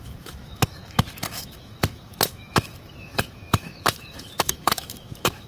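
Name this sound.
wood chopping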